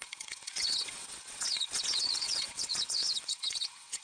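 Lemon rind being grated on a flat metal grater: quick, high rasping strokes in three runs, the longest about a second, with small clicks between.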